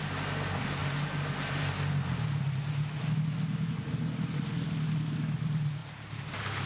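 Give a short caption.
Motor launch engine running steadily under way, with water wash and wind noise on the microphone.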